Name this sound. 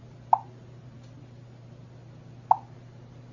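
alarm panel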